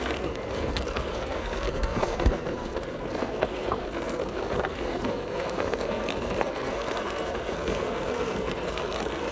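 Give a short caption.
Electric RC scale crawler truck driving slowly over dry, cracked mud: steady whirring of its motor and gearbox.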